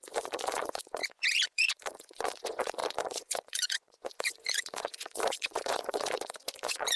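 Irregular footsteps and rustling as someone walks through grass and dry leaves, a string of short clicks and brushing noises with short high chirp-like squeaks among them.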